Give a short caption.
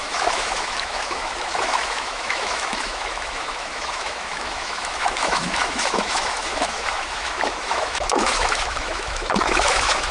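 Shallow river water running over stones.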